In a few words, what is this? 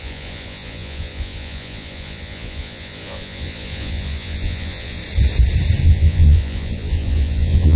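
airplane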